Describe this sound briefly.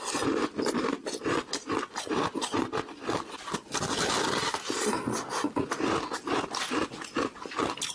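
Close-miked crunching of crushed ice being bitten and chewed, a dense run of sharp crackles.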